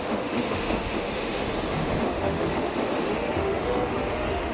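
Shinkansen bullet train moving along the platform at low speed: a steady rumble and rush of wheels and running gear. Faint wheel squeal slides in pitch in the second half.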